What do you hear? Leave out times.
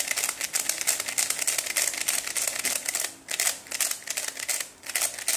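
ShengShou Legend 3x3 speed cube's plastic layers clicking as they are turned by hand.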